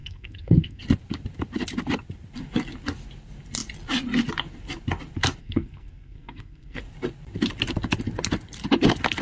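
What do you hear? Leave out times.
Glue and slime activator being stirred in a pink plastic bowl with a utensil.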